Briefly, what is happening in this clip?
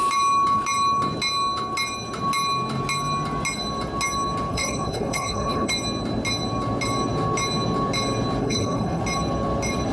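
Santa Cruz Big Trees & Pacific Railway diesel locomotive passing slowly, close by, with a bell ringing in rapid, even strokes.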